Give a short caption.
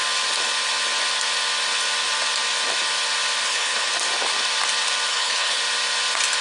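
A machine motor running at a steady, unchanging pitch.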